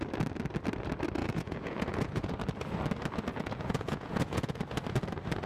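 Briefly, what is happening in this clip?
Fireworks display shells bursting in a loud, dense barrage of bangs, one on top of another without pause.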